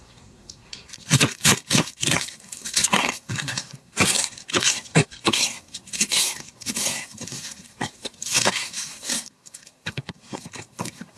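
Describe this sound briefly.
A knife cutting thin fish cakes on a wooden cutting board: a long run of sharp, irregular strokes.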